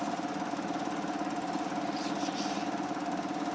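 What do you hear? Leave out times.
A motor running steadily at one constant pitch.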